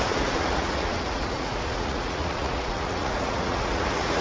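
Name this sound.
ocean waves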